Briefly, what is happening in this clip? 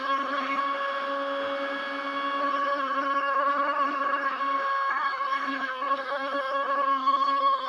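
Small CNC router spindle running at high speed with a steady whine while its fine engraving bit cuts a logo into a thin metal sheet, with a scratchy cutting hiss.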